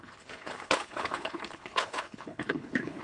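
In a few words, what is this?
firewood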